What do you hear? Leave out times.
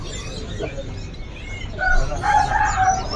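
Several caged songbirds chirping and trilling together.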